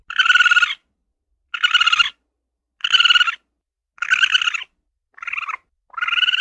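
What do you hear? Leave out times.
Animal calls in three runs: many quick chirps and squeaks.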